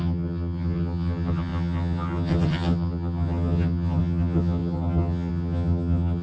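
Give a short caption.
Yamaha jet ski engine running with a steady drone while under way, with water splashing against the hull and occasional knocks.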